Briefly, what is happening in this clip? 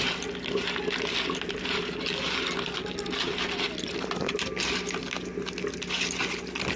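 Wet squelching and irregular clicking of a hand kneading raw prawns and turmeric in a plastic bowl, with a steady low hum underneath.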